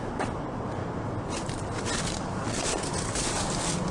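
A few faint knocks or taps over a steady hiss: one about half a second in, one at about two seconds, then a quick cluster and a last one in the second half.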